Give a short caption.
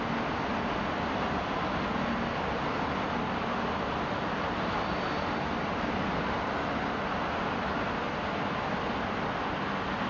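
Steady vehicle noise, an even rumbling hiss with a faint low hum, without breaks or distinct events.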